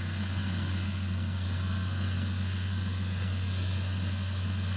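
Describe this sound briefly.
Self-propelled potato harvesters at work: a steady diesel engine drone with a broad machinery clatter on top.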